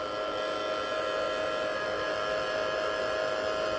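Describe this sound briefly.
Hand-held electric hot-air blower running steadily on a high setting, a motor whine with a rush of air, drying freshly applied PVC shoe glue.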